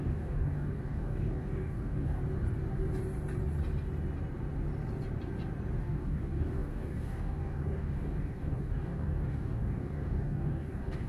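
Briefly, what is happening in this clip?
Steady low cabin rumble of an Airbus A330-300 taxiing, heard from a seat beside the wing, with its Rolls-Royce Trent 700 engines running steadily at low power.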